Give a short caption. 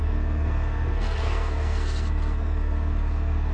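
Septic pumping truck's engine running with a steady throb.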